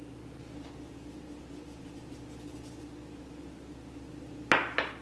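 Two sharp knocks about a third of a second apart near the end, from kitchen utensils or a metal cake pan while buttered pans are dusted with flour, over a faint steady hum.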